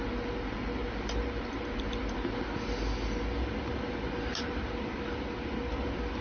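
Lock pick and tension wrench working in the keyway of an ABS Avocet lock, giving a few scattered small sharp clicks, the loudest about four and a half seconds in, over a faint steady hum.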